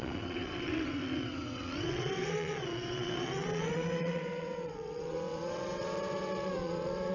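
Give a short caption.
Brother Hobby 2812 400kv brushless motors spinning Graupner 10x5x3 three-blade props on a 12S quadcopter, heard from its onboard camera: a whine that rises and falls in pitch with the throttle.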